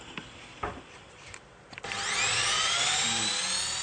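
Electric drill motor spinning up about halfway through with a rising whine, running on as it bores a hole through a fir board. A light knock of handling comes just before.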